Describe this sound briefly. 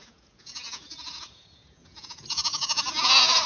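Zwartbles lambs bleating.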